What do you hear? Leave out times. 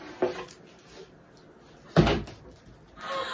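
Packaging rustling and handling knocks as a plush toy is pulled out of its plastic mailer bag.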